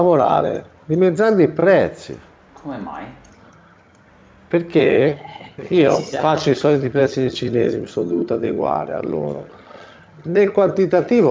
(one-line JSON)
{"title": "Via Palestro, Massa MS - Il barbiere", "date": "2017-08-11 16:30:00", "description": "Mentre taglia i capelli a un suo cliente storico, Giovanni, il barbiere della borgata, racconta i meccanismi economici della concorrenza dei barbieri cinesi. Preso dal discorso si distrae, e taglia la basette allo storico cliente, che desiderava invece lasciarle lunghe.", "latitude": "44.04", "longitude": "10.14", "altitude": "63", "timezone": "Europe/Rome"}